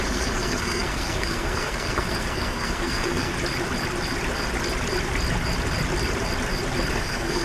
Golden State Hwy, Castaic, CA, USA - Late Afternoon Ambience
Late afternoon near a creek at a relatively remote small park in the Los Padres National Forest called Frenchman's Flat. Lots of crickets and birds and a few people enjoying the afternoon warmth.
California, United States of America, 28 April 2020